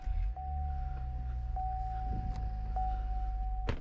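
A car's warning chime sounding steadily, re-struck about once every second and a bit; about a third of a second in, the 2016 Cadillac ATS-V's twin-turbo V6 starts with a brief flare and settles into a steady low idle. A sharp click comes near the end.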